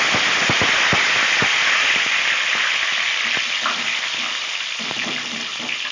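Fresh curry leaves dropped into hot oil, sizzling loudly with a rush of crackling pops as their moisture hits the oil. The sizzle starts suddenly and slowly eases off.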